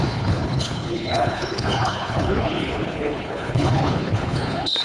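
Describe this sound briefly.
Basketball bouncing on a wooden sports-hall court during play, with players calling out, all echoing in a large hall.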